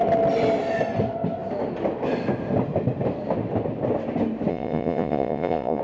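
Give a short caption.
Passenger train of ICF coaches running along the rails, a steady rumble with scattered sharp wheel clicks, heard from aboard the train.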